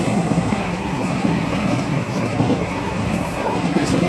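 Steady running noise inside a JR 117 series electric train car at speed: a continuous rumble of wheels on rail, with voices in the car over it.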